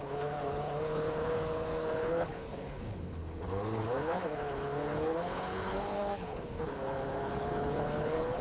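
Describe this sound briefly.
Cosworth engine of a four-wheel-drive Fiesta Proto off-road racer, heard from inside the cockpit, revving hard under racing load. Its pitch climbs and drops again and again as the driver shifts gears and lifts off, with a few short lifts along the way.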